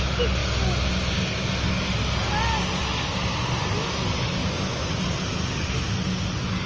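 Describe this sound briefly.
Lockheed C-130 Hercules' four turboprop engines at take-off power.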